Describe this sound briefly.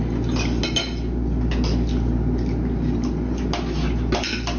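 Forks and spoons clinking and scraping on plates as several people eat, in scattered light clicks over a steady low hum.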